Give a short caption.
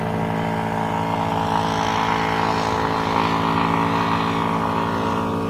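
Quarter-scale SE5a radio-controlled model biplane's engine and propeller running steadily in flight, slowly fading as the plane climbs away.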